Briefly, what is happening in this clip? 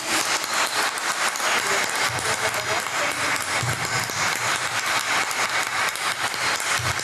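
Audience applauding.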